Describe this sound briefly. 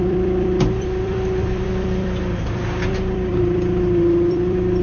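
Tractor diesel engine running steadily at raised revs, driving the hydraulics that tip a loaded trailer while the tractor creeps forward.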